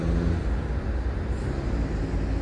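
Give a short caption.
Steady low rumble of outdoor background noise.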